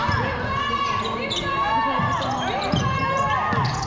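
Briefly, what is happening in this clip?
A basketball game being played on an indoor court: a ball bouncing and feet knocking on the floor throughout.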